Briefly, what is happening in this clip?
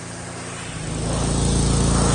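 Pressure washer running steadily.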